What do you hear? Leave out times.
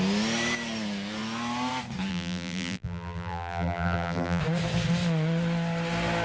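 Rally car engines revving hard, the pitch climbing and dropping again and again through gear changes, lifts and braking as the cars take a corner, with some tyre squeal. Several cars are heard in turn.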